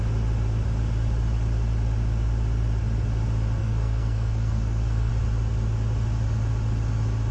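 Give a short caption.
Cessna 172's piston engine and propeller droning steadily inside the cabin at reduced power, about 1500 rpm, for the descent to landing.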